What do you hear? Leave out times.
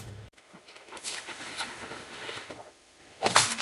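Car tyre rolling over and crushing objects one after another.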